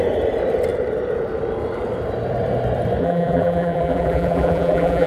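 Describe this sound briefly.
Tamiya radio-controlled dump truck driving.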